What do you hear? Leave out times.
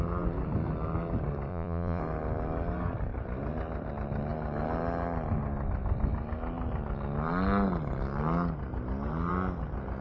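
Radio-controlled aerobatic model airplane's engine and propeller, the pitch rising and falling as the plane swoops past and throttles through its manoeuvres.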